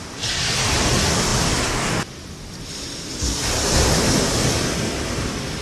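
Ocean surf washing onto a sandy beach, with wind gusting over the microphone. The rush drops away suddenly a little over one and a half seconds in and builds back up about a second later.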